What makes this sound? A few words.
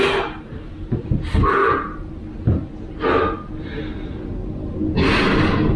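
breathing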